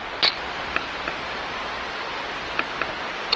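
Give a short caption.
Sharp clicks over a faint steady hiss.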